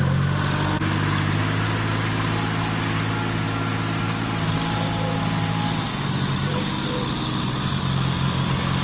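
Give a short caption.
Diesel engines of paddy tractors running steadily as they work a flooded rice field, the nearest a cage-wheeled tractor dragging a leveling board through the mud. The engine pitch shifts a little a few times.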